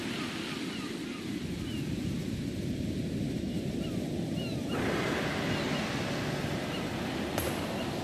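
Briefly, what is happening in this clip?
Ocean surf.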